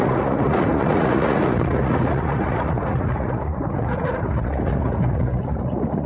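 Loud, steady rumble of wind buffeting the microphone of a skier moving downhill.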